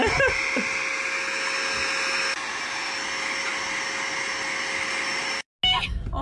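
Electric air duster for cleaning computers running steadily: rushing air with a constant high whine. It cuts off abruptly about a second before the end.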